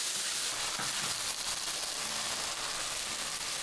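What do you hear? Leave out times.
Pork and dried bamboo shoots sizzling and being stirred in a hot pan at the cornstarch-slurry thickening stage. A steady frying hiss is broken by several sharp clanks and scrapes of the spatula against the pan.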